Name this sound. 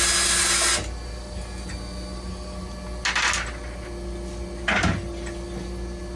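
power drill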